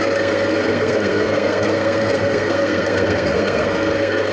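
Small drill press motor running steadily, a fine twist bit turning in the chuck while drilling out a broken thread held in a machine vice.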